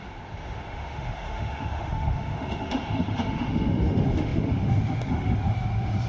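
A tram passing close by, its wheels rumbling on the rails with a few sharp clicks over the rail joints. It grows louder over the first few seconds.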